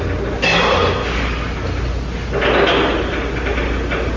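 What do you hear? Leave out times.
A man's hard, noisy breathing as he strains through pull-ups late in a set.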